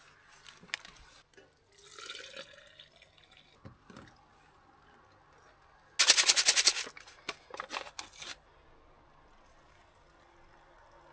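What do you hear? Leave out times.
Light clinks of a steel camping pot and its lid on a portable gas stove.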